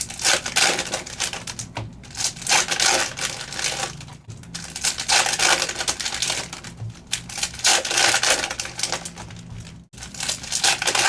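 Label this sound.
trading cards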